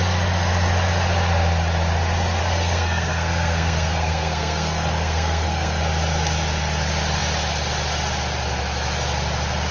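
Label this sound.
engine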